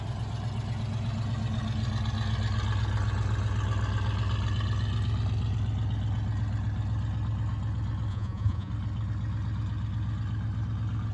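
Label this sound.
van engine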